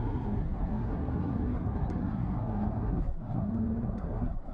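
BMW cars at speed in a roll race, heard from inside the camera car's cabin: a loud, steady rumble of engine, wind and tyres, with a thin whine that slowly falls in pitch.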